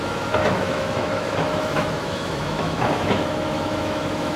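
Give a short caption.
A SANY crawler excavator's diesel engine runs steadily while the machine works. Several sharp metallic clanks and squeals from the machine come over it.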